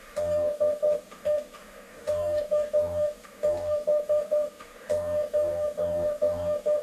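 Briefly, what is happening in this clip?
Yaesu FT-817 transceiver's CW sidetone: a steady beep of about 600 Hz keyed on and off in Morse code dots and dashes as the rig transmits.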